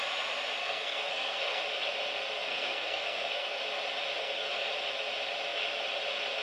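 Steady hiss of let-off steam from the sound system of a Lionel Hiawatha O-gauge model steam locomotive standing still.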